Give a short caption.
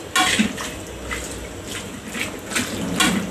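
A metal utensil scraping and clinking against a steel bowl as raw chicken pieces are turned and rubbed with turmeric and salt: a run of small irregular clinks and scrapes.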